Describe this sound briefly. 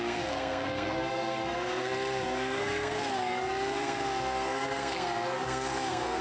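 Engine-driven brush cutter with a shredder blade running at high revs and cutting dense weeds and thick grass stalks.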